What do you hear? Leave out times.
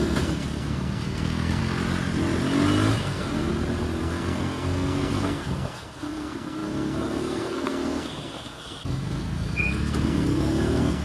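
Motorcycle engine accelerating hard, its pitch climbing again and again and dropping briefly at each gear change.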